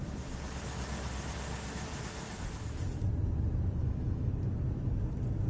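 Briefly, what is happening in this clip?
Road and engine noise inside a moving car: a steady low rumble with tyre hiss.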